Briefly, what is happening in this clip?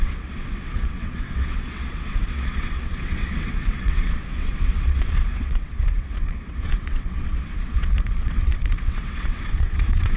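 A dog-towed wheeled rig, likely a bicycle, rolling over a bumpy grass track. The tyres hiss steadily and rattle with irregular jolts, with wind buffeting the microphone.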